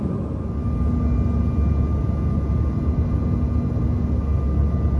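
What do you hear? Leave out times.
Jet airliner cabin noise on the descent: a steady drone of the engines and rushing air.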